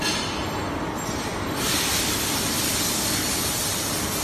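Metal-cutting band saw machine running with a steady mechanical din; a loud high hiss joins about two seconds in.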